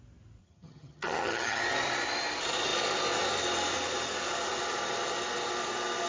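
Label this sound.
cut-off saw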